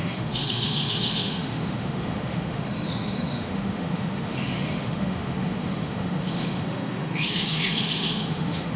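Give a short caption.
Young little owl calling while being stroked.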